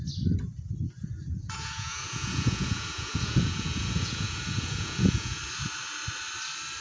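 Toy RC helicopter's small electric rotor motor starts suddenly about one and a half seconds in and runs with a steady, high-pitched whine as the rotor spins.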